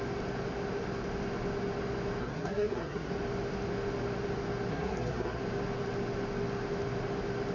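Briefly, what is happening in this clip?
Steady background hum with one constant mid-pitched tone and a few fainter lower ones, unchanging throughout.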